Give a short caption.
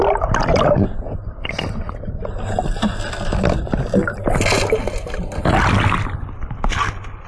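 Sea water sloshing and gurgling in shallow surf.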